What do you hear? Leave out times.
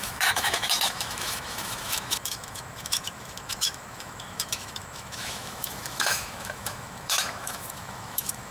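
Folding metal camp stove and nesting cook pot being unpacked and set up on a metal base plate: irregular light metal clinks and knocks.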